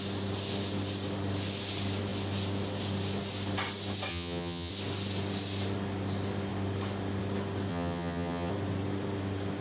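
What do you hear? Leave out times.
A long-handled floor tool scrubbing a tiled floor in rapid back-and-forth strokes, in two long spells with a pause between, over a steady low machinery hum.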